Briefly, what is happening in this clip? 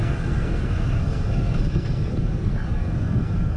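Steady low rumble of road and wind noise from a vehicle driving along a city street, picked up by a camera riding on the vehicle.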